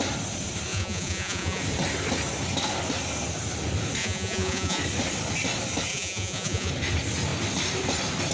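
Long freight train of open-top gondola wagons rolling past close by, its steel wheels running steadily over the rails.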